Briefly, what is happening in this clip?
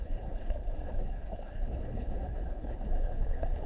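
Underwater ambience picked up by a submerged camera: a steady wash of water noise with a low rumble.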